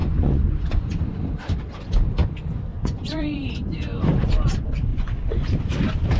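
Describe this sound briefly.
Wind buffeting the microphone over water, with repeated sharp knocks and thuds on a fiberglass boat's deck and transom. Indistinct voices come and go.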